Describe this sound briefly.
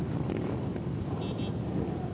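A large pack of motorcycles running at slow procession speed.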